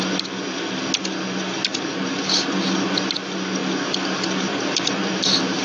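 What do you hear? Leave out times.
Sparse, irregular clicks of a computer keyboard and mouse while text is typed and edited, over a steady low hum.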